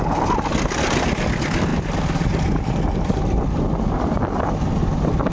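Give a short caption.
Loud, steady wind rumble buffeting the phone's microphone from a moving vehicle, with the vehicle running underneath.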